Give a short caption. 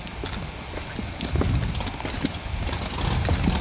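Irregular knocks, taps and scrapes of boots and hands on rock while scrambling over boulders, with a low rumble on the microphone.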